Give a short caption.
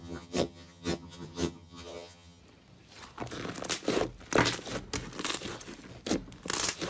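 Slime squeezed and kneaded by hand, giving crinkling, crackling pops. Part of it is a foam-bead (floam) slime.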